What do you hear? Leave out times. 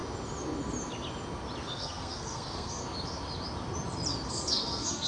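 Birds singing, with clusters of quick high chirps coming and going, over a steady outdoor background.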